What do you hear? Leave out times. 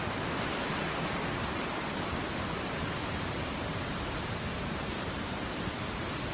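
A mountain waterfall and its stream rushing steadily.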